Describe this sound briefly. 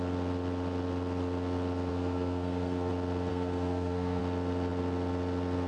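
Titan Tornado light aircraft's engine and propeller droning at a steady cruise setting, with no change in pitch or level.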